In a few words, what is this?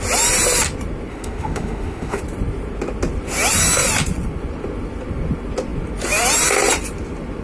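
cordless drill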